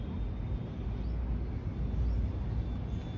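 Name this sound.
ambient noise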